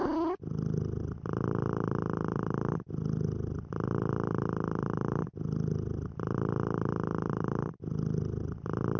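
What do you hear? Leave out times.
Domestic cats purring close up, in several cuts.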